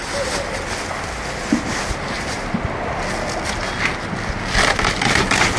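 Plastic wrapping and cardboard being handled as a wheel is unwrapped from its box: rustling and crinkling, with a burst of sharp crinkles near the end.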